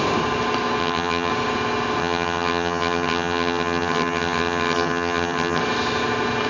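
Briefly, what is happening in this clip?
Steady mechanical hum of machine-shop machinery running, holding a few fixed tones without change.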